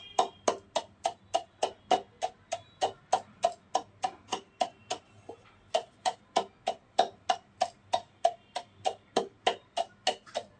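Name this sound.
mortar and pestle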